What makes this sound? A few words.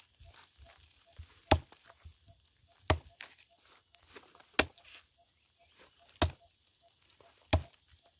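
axe chopping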